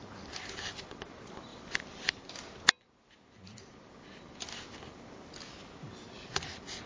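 Scattered sharp clicks and soft rustling in a quiet room. The sound drops out almost completely for about half a second about three seconds in, then fades back.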